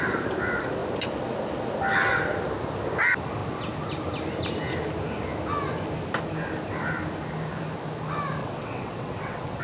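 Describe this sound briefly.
Birds calling repeatedly in short calls over quiet open-air ambience.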